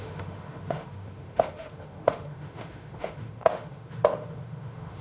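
Cleaver chopping raw pork shoulder on a wooden cutting board: about seven sharp chops, unevenly spaced, starting about half a second in.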